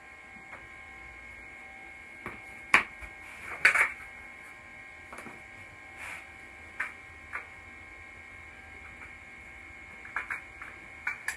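Scattered light clicks and knocks of aluminium aircraft parts being handled and positioned on a flaperon spar at a workbench, the loudest about two and a half and three and a half seconds in, over a steady electrical hum.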